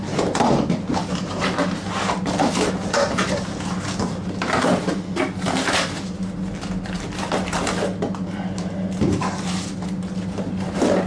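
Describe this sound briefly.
A taped cardboard parcel being opened by hand: packing tape cut and pulled and cardboard flaps rustling.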